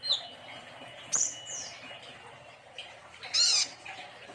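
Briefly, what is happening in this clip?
Kolibri ninja sunbird singing actively (gacor) in its cage: a series of sharp, high chirps.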